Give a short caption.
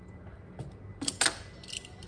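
Masking tape being picked and peeled off a glazed earthenware vase with fingers and a small blade, making scattered small crackles, clicks and scrapes.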